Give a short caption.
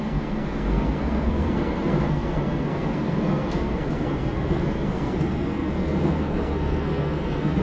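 Running sound inside a JR Hokkaido KiHa 201 series commuter diesel railcar: a steady rumble of the diesel engine and wheels on the rail.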